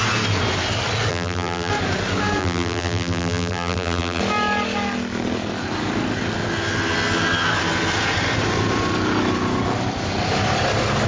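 A column of vintage scooters and motorcycles riding past one after another, several small engines running at once. Their notes overlap and slide up and down in pitch as each machine comes by.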